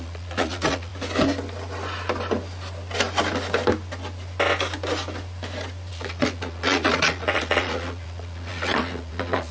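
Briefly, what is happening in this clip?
Handling noise from a painted polycarbonate RC truck body being turned over in the hands.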